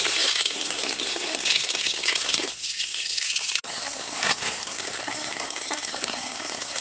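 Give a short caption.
Water pouring steadily from the open end of a pipe and splashing onto the ground, with a knife blade being rinsed in the stream.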